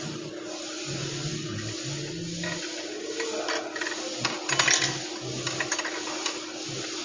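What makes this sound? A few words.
clutch plates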